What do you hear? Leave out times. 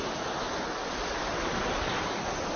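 Lake waves breaking and washing up a sandy beach.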